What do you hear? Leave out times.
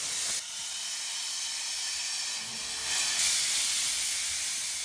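Steam locomotive venting steam from its cylinder drain cocks.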